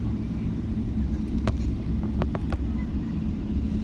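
Inside the cabin of a Boeing 777-300ER taxiing after landing: a steady low rumble from its GE90-115B engines at taxi idle and the rolling landing gear. A few light clicks come in quick succession around the middle.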